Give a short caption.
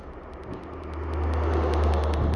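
A box truck driving past close by on the road.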